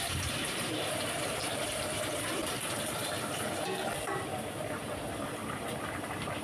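Soup boiling in a stainless steel pot, a steady bubbling hiss; about three and a half seconds in, two sharp clinks of a metal spoon against the pot.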